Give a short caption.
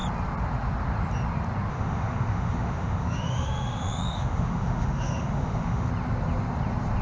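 Bald eagle calls.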